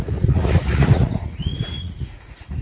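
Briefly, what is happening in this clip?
Rustling of large squash leaves as a patty pan squash is picked, over a low rumble, with a few short, high bird chirps.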